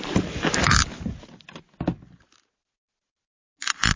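A spinning reel is wound and the rod handled as a small hooked sea bream is brought up. About four seconds in comes a short, loud burst of splashing and knocks as the fish breaks the surface beside the kayak.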